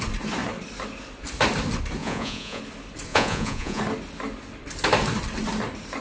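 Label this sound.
mask machine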